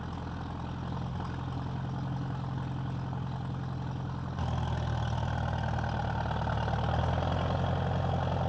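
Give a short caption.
Vintage unstyled farm tractor's engine running.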